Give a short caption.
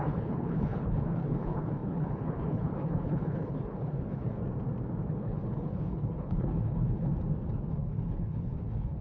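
Old car driving along, heard from inside: a steady low engine and road rumble with light scattered clicks and rattles.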